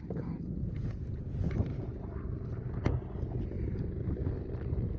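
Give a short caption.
Wind buffeting the microphone over choppy water around a kayak, with a few scattered sharp clicks and knocks.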